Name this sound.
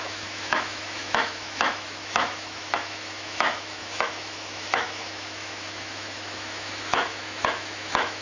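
knife chopping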